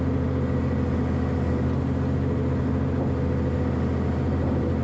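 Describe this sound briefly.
Excavator's diesel engine and hydraulics running steadily at working speed under load, heard from on the machine.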